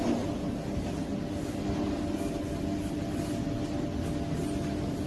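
Steady hum of a passenger lift, several constant tones over a low drone from its drive and fan, heard from inside the stainless-steel car.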